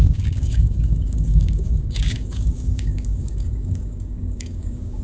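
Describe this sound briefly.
Low rumble heard inside the cabin of a Boeing 737 MAX 8 rolling out on the runway after landing, slowly fading as the jet slows, with light clicks and rattles from the cabin.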